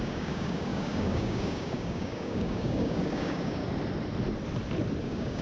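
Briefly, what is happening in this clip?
Loud, steady rush of whitewater, heard close up from a kayak running a steep creek rapid, with water splashing over the boat and paddle.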